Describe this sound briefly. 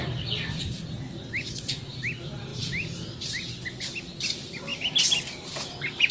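Ducklings peeping.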